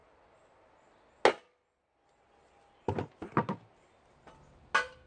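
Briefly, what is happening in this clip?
A hammer striking a wooden block held on a 6L80 transmission's stator support to knock it out of the case.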